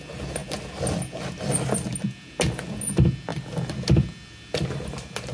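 Small hand roller (brayer) rolling back and forth through thick wet gesso on a canvas, a soft sticky scraping broken by several sharp clicks and knocks.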